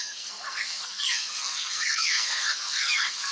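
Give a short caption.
Turquoise-fronted parrot (Amazona aestiva) calling: a rapid, unbroken run of short squawks and chattering notes.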